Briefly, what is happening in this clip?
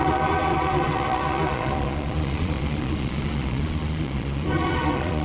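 Train horn sounding several long, steady blasts, with a loud low rumble of the train running underneath.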